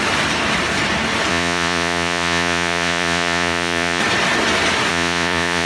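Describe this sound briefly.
Fully automatic horizontal hydraulic cardboard baler running: a steady hum with several pitched tones.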